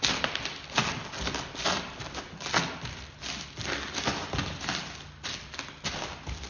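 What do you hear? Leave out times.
Leather boots stamping on and grinding a large sourdough loaf.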